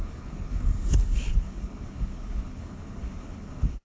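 Steady low rumbling background noise with a single sharp knock about a second in.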